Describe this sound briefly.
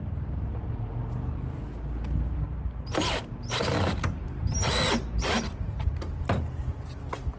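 Cordless drill-driver with a fresh battery pack.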